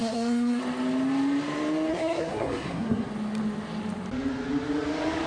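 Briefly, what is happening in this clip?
Lamborghini Aventador LP700-4's 6.5-litre V12 through a Powercraft aftermarket exhaust, accelerating away: a short rev.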